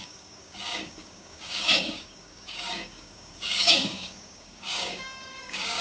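Long iron ladle scraping and stirring dry semolina around a large iron kadhai: about six rasping strokes, roughly one a second.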